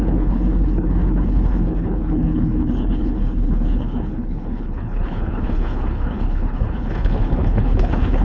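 Mercedes Vario 818 truck's diesel engine running under way on a gravel track, heard from inside the cab as a steady low rumble with tyre and road noise. A spell of clattering knocks and rattles comes near the end.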